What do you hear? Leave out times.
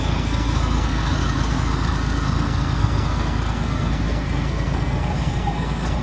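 Heavy truck's diesel engine running steadily at low revs.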